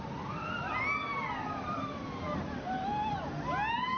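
Steel family launch coaster train running along its track with a steady low noise, while riders' screams rise and fall over it. Several voices pile up near the end as the train passes close.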